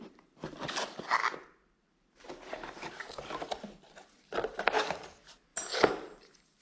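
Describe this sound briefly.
A cardboard parts box being opened and handled with gloved hands: flaps and packing rustling and scraping in irregular bursts.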